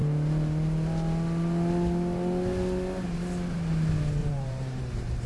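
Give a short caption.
Vauxhall Corsa 1.4's four-cylinder petrol engine heard from inside the cabin, pulling away from a standstill and revving hard. Its pitch climbs and drops several times as the car accelerates, lifts and changes gear on a loose, wet sand course, with a steady hiss of tyres and spray underneath.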